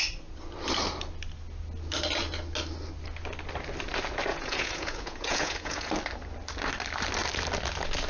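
A sharp click just after the start, then inflated plastic air-column cushioning crinkling and rustling as it is handled and lifted.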